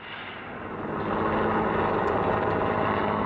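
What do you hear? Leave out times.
Helicopter-mounted machine guns firing long bursts of very rapid automatic fire, with tracer rounds.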